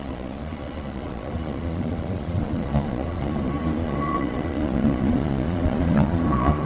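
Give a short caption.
Sprinter-family diesel multiple-unit trains running along the track.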